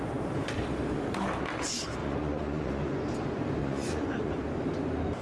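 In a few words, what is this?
skateboard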